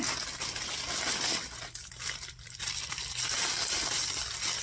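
Thin clear plastic bag crinkling as it is handled and artificial flower stems are pulled out of it, loudest about three and a half seconds in.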